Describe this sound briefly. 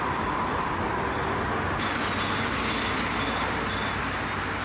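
Steady city road traffic: a continuous wash of passing cars on a busy multi-lane road.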